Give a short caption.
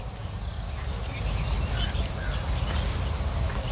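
A few faint, light metal taps as a small bearing is tapped into a breaker hammer's housing, over a steady high-pitched whine and a low hum.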